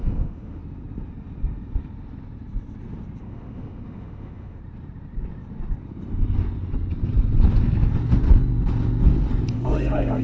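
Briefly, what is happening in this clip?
Motorcycle engine running at steady road speed, heard from the rider's own bike, with short gusts of wind rumbling on the microphone.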